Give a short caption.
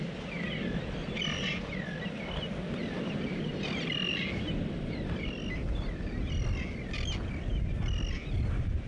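Many birds chirping and calling steadily, a dense chorus of short high calls.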